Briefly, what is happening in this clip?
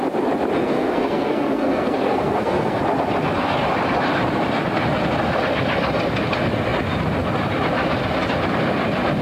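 Steam-hauled train heard from a carriage window: the steady running noise of wheels on rail, with the NSW 3801 steam locomotive working ahead as the train climbs a grade.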